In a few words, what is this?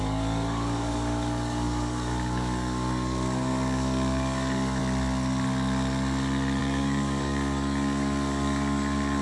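outboard motor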